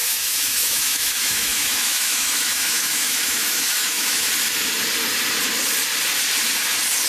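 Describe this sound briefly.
Stir-fry vegetables (julienned carrots, bok choy, cabbage, bean sprouts) sizzling in a hot wok as they are tossed and stirred: a loud, steady hiss with many small scrapes and clatters.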